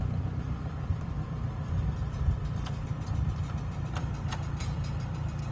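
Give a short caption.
1957 Farmall 350 tractor's four-cylinder engine running steadily under way.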